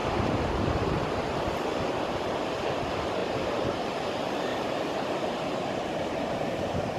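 Surf breaking on a sandy beach: a steady, even rush of waves. Near the end come two short, sharp, pitched sounds that bend in pitch.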